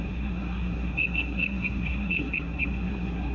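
A bird gives a quick series of about eight short, high chirps lasting under two seconds, faint over a steady low hum.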